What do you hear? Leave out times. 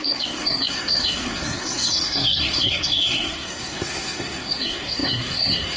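Small birds chirping and calling in the trees, many short high calls throughout.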